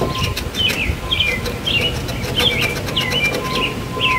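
A bird singing: a faint run of short chirping notes, two or three a second.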